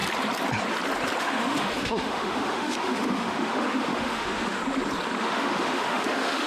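Steady rush of flowing stream water, with a couple of short knocks about a half and two seconds in.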